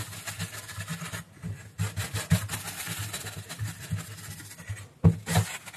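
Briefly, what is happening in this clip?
Bristle paintbrush scrubbing dust off a router's circuit board, in quick irregular strokes over a low hum.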